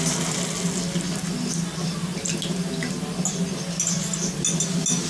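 Sugar syrup poured from a glass measuring cup into a saucepan of coconut flakes, trickling and dripping, over a low steady hum. Several sharp clicks come in the second half, metal and glass tapping as the cup is emptied and the mix is stirred.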